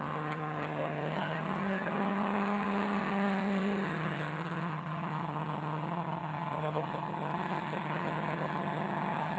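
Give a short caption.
Engine of a radio-controlled model airplane in flight, running steadily. Its pitch rises and falls several times as the plane passes and turns.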